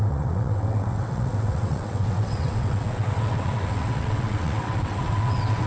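Steady low rumble throughout, with a few faint, short high chirps in the second half.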